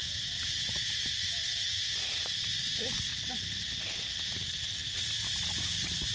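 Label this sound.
insects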